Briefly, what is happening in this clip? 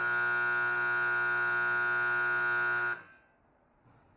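Ice rink scoreboard buzzer.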